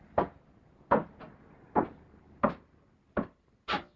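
A man's hard-soled footsteps on wooden steps: six heavy, evenly paced treads about two-thirds of a second apart, the last near the end the loudest.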